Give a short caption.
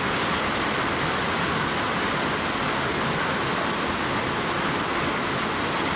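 Steady rainfall, an even hiss of many drops with no let-up.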